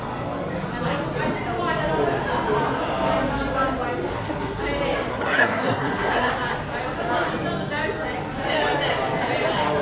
neoscenes: Bar Broadway at lunch
Sydney NSW, Australia